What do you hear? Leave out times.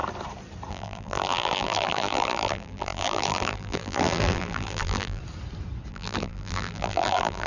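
Plastic toy backhoe loader pushed by hand over stony dirt: its wheels and front bucket scrape and crunch on the grit and pebbles in irregular bursts.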